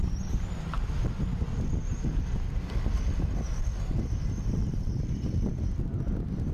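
Steady low rumble of wind buffeting the microphone, mixed with the sound of a large SUV driving slowly past.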